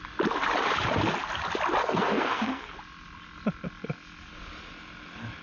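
A hooked channel catfish thrashing and splashing at the water's surface for about two and a half seconds, followed by a few short knocks.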